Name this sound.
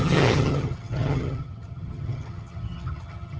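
jeep engine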